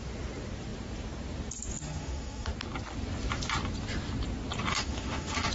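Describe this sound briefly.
A Ragdoll kitten eating dry kibble.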